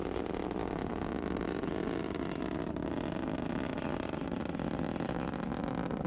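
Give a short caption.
Delta IV Medium+ (4,2) rocket in powered ascent, its RS-68 main engine and two solid rocket boosters firing: a loud, steady low rumble shot through with continuous crackling.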